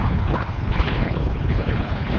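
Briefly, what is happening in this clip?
Wind buffeting the microphone of a camera carried on a moving road bike: a steady low rumble that flutters throughout.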